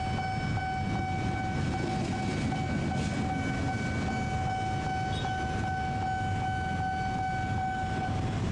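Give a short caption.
Level-crossing warning siren sounding a loud, steady high tone.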